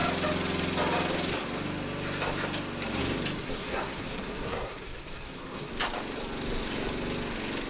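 Kubota KX040 excavator's diesel engine running under shifting load, its note changing about a second in, with several sharp knocks and clanks over it.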